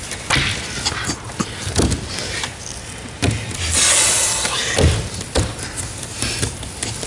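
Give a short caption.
Irregular sharp knocks and taps, about a dozen.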